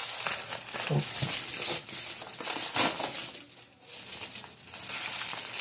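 Packaging crinkling and rustling as it is handled and unwrapped, an uneven crackle throughout.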